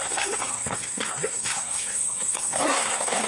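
Pond water splashing and sloshing as people wade and grope through it with their arms, with scattered small splashes and knocks. The splashing grows heavier near the end.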